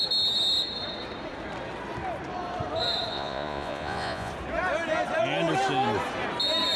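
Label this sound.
whistle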